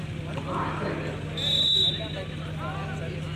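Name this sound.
whistle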